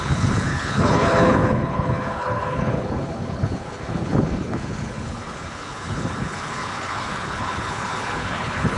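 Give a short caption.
Diesel freight locomotive's air horn sounding two blasts, a chord of several tones.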